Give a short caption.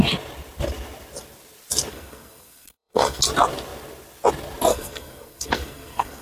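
Close-miked mukbang eating: a mouthful of rice and side dishes eaten by hand being chewed, with wet smacks and clicks in irregular clusters separated by short pauses.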